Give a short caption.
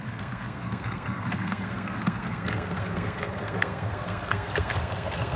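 Model freight train rolling past on the track: a steady rumble of metal wheels on rail with fine, rapid clicking.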